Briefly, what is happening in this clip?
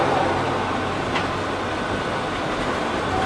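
A city bus driving along a highway, heard from inside its cabin: a steady engine drone under road and tyre noise.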